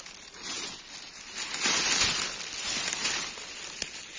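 Rustling and crinkling of dry leaves and forest undergrowth, building about half a second in and heaviest in the middle.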